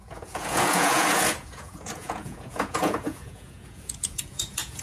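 Hand tools being handled: about a second of fast ratchet clicking from a socket ratchet fitted with a 6 mm Allen bit, then scattered sharp metal clinks of tools from the socket set case.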